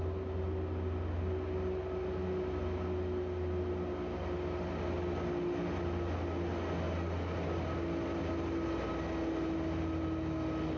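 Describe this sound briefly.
SNCF CC 72100-class diesel locomotive's Pielstick engine running with a heavy low drone as the train brakes to a stop.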